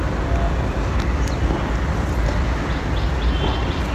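Steady low outdoor background rumble, with a few faint short high chirps.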